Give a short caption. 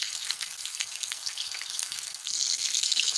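Besan-coated spinach (palak pakoda) frying in hot oil in a kadhai.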